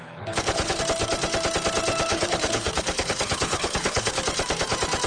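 Short piano notes, then about half a second in a machine gun opens up, firing one long, continuous, rapid burst of evenly spaced shots.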